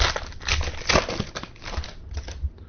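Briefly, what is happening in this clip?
A trading-card pack's foil wrapper crinkling and tearing as it is pulled open.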